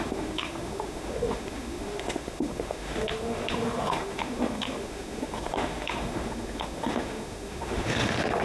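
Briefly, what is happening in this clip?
Close chewing and biting as a man eats chicken and boiled quail eggs by hand.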